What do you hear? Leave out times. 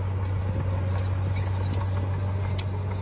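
Heavy diesel earthmoving machinery running steadily with a deep, constant drone.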